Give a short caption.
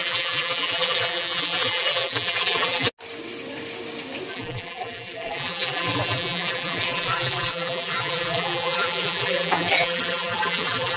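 Oil, tomatoes and spices sizzling in an aluminium pressure cooker, with a steel ladle repeatedly clinking and scraping against the pot as it stirs.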